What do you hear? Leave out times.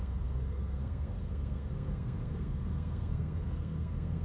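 Cabin noise inside a moving 1951 Nash Statesman: the low, steady rumble of its flathead straight-six engine and the road, swelling and easing a little as the car drives, with a faint steady hum above it.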